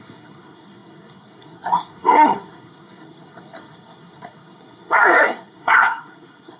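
A dog barking in short bursts: a quick pair about two seconds in, then two louder barks about five and six seconds in.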